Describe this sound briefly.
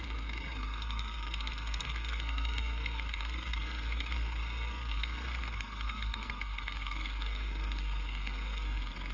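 Dirt bike engine running at trail-riding speed, heard from a camera mounted on the bike, with a heavy, steady wind rumble on the microphone.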